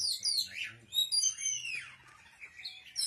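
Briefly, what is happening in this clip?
Songbird singing a rapid, varied run of chirps, whistles and trills, high-pitched and nearly continuous.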